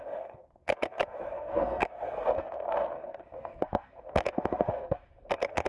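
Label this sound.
paintball marker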